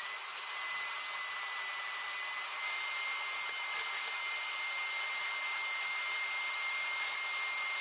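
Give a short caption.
Old canister vacuum cleaner's motor running with a steady high whine as its hose nozzle sucks dust out of a robot vacuum's brush compartment.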